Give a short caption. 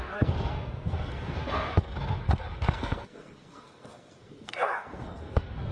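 Loaded barbells with rubber bumper plates thudding onto lifting platforms, several sharp impacts.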